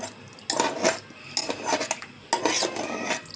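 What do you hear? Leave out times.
A metal spoon scraping and clinking inside an opened tin can as canned fruit cocktail is scooped out into a glass bowl. It comes in repeated short strokes.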